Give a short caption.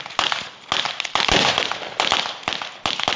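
Neapolitan-style firecracker battery (batteria alla napoletana).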